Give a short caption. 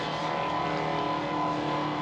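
Electric drive motor of a radio-controlled Pro Boat Harbor Tug running with a steady whine.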